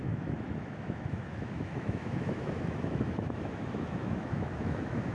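Wind buffeting the microphone over the steady wash of ocean surf on the beach.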